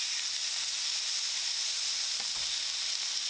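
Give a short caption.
Striped bass fillets sizzling steadily in hot oil in a nonstick frying pan.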